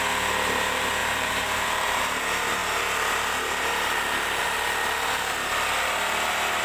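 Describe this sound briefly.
Electric jigsaw cutting through a kitchen countertop, running steadily.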